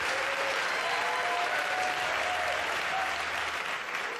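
Audience applauding, with a few voices calling out, fading down over the last second or so.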